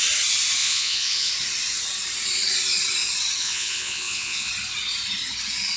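Air Hogs Shadow Launcher mini toy helicopter in flight, its tiny electric motor and rotor giving a high, steady whir that rises and falls in level a few times.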